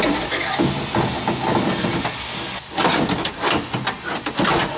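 Metal window-mechanism parts knocking and clanking against the inside of a 1950 Chevy pickup's steel door as they are worked into place, a string of sharp knocks that are loudest and closest together about three seconds in.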